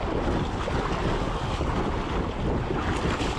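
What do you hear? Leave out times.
Wind buffeting the microphone over choppy sea, with waves washing and splashing against a sit-on-top kayak as it is paddled: a steady, loud noise with no let-up.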